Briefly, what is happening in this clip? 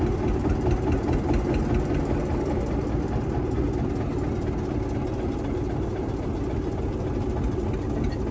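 Diesel tractor engines of a Mahindra 275 DI and an Eicher 242 idling steadily at close range, with an even beat.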